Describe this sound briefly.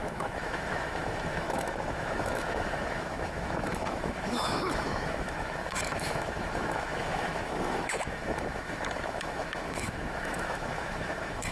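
Dog sled gliding along a packed snow trail: a steady hiss of the runners over snow, broken by a few short sharp clicks.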